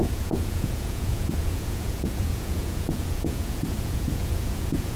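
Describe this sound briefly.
Marker tip tapping and sliding on a glass writing board: soft, scattered clicks while words are written.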